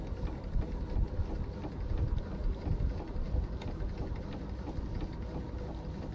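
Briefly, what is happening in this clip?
Small vertical steam launch engine running steadily with a fast mechanical ticking, the tick heard when first underway that fades with time on the water, which the owner asks is normal.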